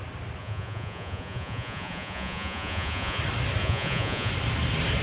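Boeing 747-400F's four turbofan engines on final approach: a steady jet rumble and hiss that grows steadily louder as the freighter nears, with a faint high whine coming in during the second half.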